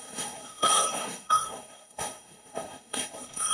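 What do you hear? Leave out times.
Irregular metallic clinks and jingles, each ringing briefly at the same few pitches.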